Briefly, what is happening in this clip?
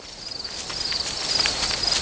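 Night field ambience fading in: crickets chirping in a steady pulsing trill, with scattered footsteps and rustling through grass.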